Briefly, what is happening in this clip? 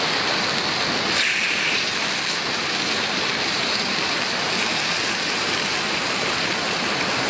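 Steady rushing noise of water, even and unbroken.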